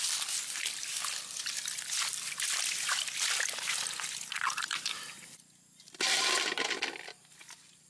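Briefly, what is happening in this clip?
Shallow pond water sloshing, trickling and dripping as hands rummage through floating water hyacinth to pick snails. It has irregular splashes and several short, louder bursts after a quiet start.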